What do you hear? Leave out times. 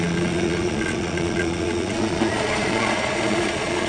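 Bandsaw running and cutting 18 mm plywood, rounding off the corners of a curved piece.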